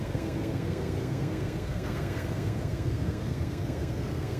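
Steady low rumble of a vehicle engine and road traffic, with a constant hiss over it.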